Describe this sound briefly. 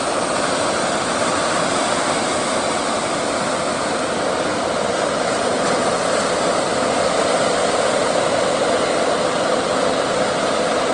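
A motorboat engine running steadily, mixed with the rush of surf.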